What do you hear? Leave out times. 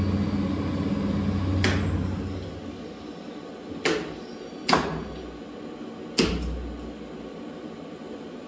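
Geared traction lift machine making a run: two sharp clunks.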